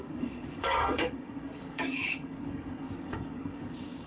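Metal spatula and utensils clinking against a tawa (flat griddle pan): three sharp metallic clinks, each with a short ring, about a second apart.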